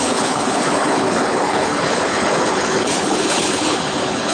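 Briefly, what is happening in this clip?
Passenger trains rolling slowly through a curved station throat: a TGV and a locomotive-hauled TER train. Thin, high wheel squeal comes from the curve, over a steady rumble and clatter of wheels over points and rail joints.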